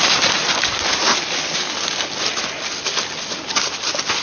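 Irregular rustling and crunching of footsteps through dry fallen leaves.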